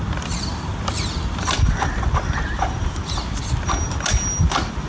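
Axial SCX10 II RC crawler's drivetrain clicking irregularly under throttle while the truck stays stuck. A faint high electric whine comes in near the end. The owner takes it for a gearbox or motor problem.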